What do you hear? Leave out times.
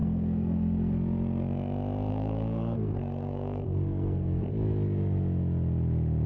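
Ducati Scrambler 800's air-cooled L-twin engine under way.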